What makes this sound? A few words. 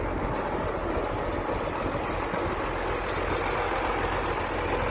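tractor engine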